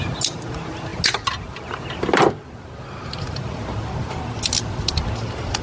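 Cutting pliers snipping plastic corrugated wire loom, heard as a few sharp snaps, the loudest about one and two seconds in, followed by lighter clicks of the loom and connector being handled near the end.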